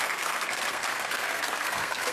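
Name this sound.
applause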